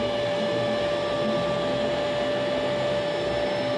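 Spindle motor of a small 3040 CNC router running with a steady high whine while its bit cuts tenons in a wooden board.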